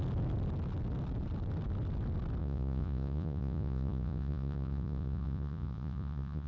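Space Launch System rocket's four RS-25 core-stage engines and two solid rocket boosters firing at full thrust as it climbs off the pad: a loud, steady, deep rumbling noise.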